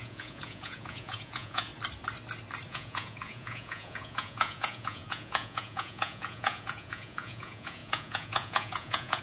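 A metal fork beating eggs in a stainless steel bowl: quick, regular clicks of fork against bowl, about four strokes a second, growing louder and crisper toward the end.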